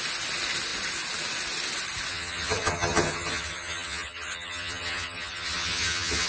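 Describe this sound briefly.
Shrimp and chermoula sizzling in a frying pan, stirred with a wooden spoon.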